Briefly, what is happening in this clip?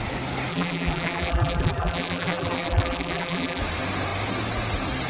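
Steady rushing of a small waterfall spilling over a rock ledge into a pool.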